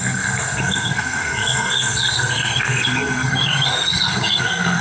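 Birds calling in a rapid series of short, wavering chirps, over a steady high drone.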